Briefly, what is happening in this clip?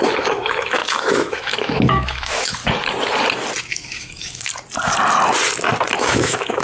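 Close-miked chewing of buttery king crab meat.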